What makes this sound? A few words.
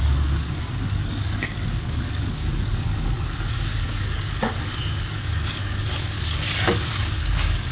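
deep frying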